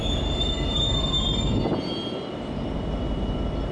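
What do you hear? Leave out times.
Freight train of loaded hopper wagons behind Class 66 diesel locomotives rolling slowly past on curved track, its wheels squealing in steady high tones over the rumble of the wagons.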